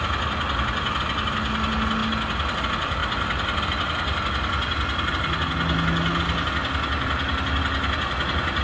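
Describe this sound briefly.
Sound-equipped N-scale diesel switcher running as it moves, its engine sound playing from a small speaker.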